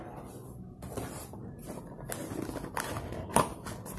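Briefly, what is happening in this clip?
Cardboard burger boxes being handled and opened on a wooden tray: irregular rustling and scraping with several sharp knocks.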